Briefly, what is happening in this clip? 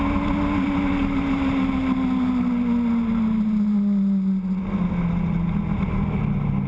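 Motorcycle engine running under way.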